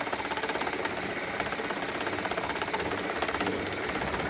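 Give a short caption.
Motorised chicken plucker running: its spinning shaft of rubber fingers slaps against a scalded chicken held down into the box, making a steady, fast clatter.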